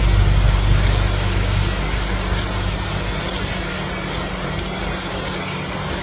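Fiber laser marking machine running while it engraves a firearm receiver: a steady hiss with a low hum underneath, the hum heavier for the first two seconds and then easing off.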